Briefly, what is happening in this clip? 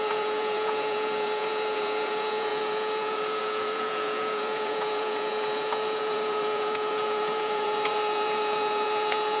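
Vacuum cleaner running steadily, its hose nozzle cleaning dust off a television's circuit board. It holds a constant whine over the rushing air, with a few light ticks.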